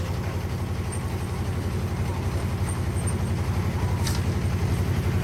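The engine of heavy construction machinery at a concrete slab pour, running steadily as a low, even drone. A single short, sharp sound cuts through about three and a half seconds in.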